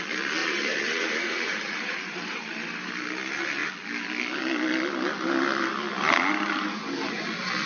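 Several motocross dirt bike engines revving up and down, their pitches rising and falling and overlapping as the bikes race, a little louder about halfway through.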